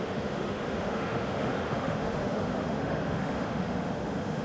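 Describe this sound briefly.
C-17 Globemaster III's jet engines droning steadily in flight, a constant rushing rumble with a faint high whine.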